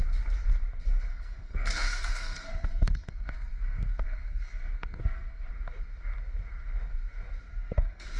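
Airsoft guns firing: scattered, irregular sharp pops with no steady rhythm, over a steady low rumble, with a burst of hissy noise about one and a half seconds in and again near the end.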